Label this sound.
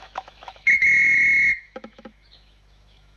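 whistle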